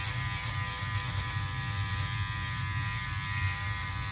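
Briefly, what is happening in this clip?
Cordless hair trimmer (edger) buzzing steadily while it trims a beard and neckline.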